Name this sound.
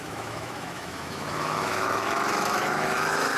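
car engine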